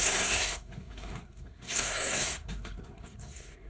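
Plain computer paper being torn by hand into long strips: two long tears, each under a second and about two seconds apart, with faint paper handling between them.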